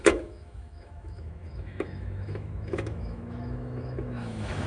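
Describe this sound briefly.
After a few faint clicks.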